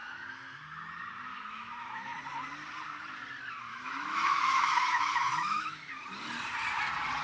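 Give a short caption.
A BMW drifting: tyres squealing in long slides while the engine revs climb and drop again and again under the throttle.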